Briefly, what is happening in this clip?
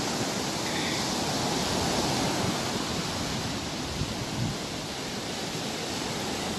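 Surf breaking and washing up onto a sandy beach close by, a steady rush of water noise.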